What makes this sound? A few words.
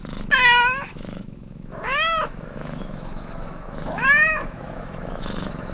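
cat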